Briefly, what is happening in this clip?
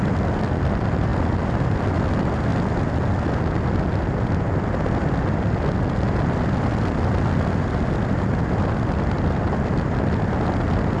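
Steady, even rush of airflow over the onboard camera of a Firstar 2000 V2 FPV glider in flight.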